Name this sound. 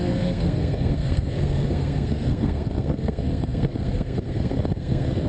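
motorcycle engine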